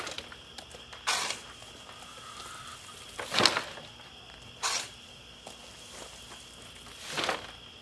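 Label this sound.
shovel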